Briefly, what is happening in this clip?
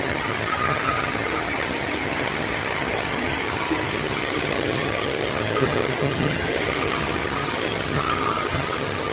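Steady rushing of a rocky mountain river, with a few dull low thumps scattered through.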